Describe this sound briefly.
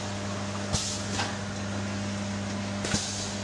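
Cup filling and sealing machine running its cycle.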